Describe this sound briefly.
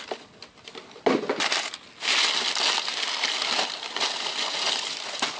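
Parcel packaging being handled and torn open by hand: cardboard and paper rustling and crinkling on and off.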